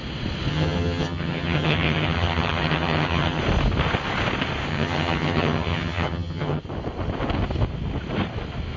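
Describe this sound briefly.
Riding a motorbike through city traffic: a steady rumble of engines and wind on the microphone.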